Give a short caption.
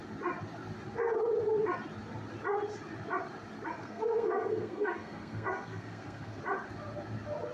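Dogs barking in a shelter kennel, short barks coming one after another throughout, over a steady low hum.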